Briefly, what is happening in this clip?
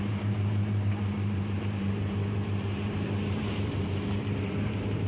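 Motorboat engine running steadily under load while towing an inflatable tube, over rushing water from the wake and wind noise.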